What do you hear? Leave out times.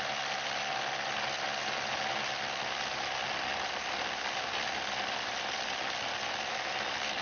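Bosch GBH 36V-Li Compact cordless SDS rotary hammer drilling a large hole into a masonry block, running steadily under load.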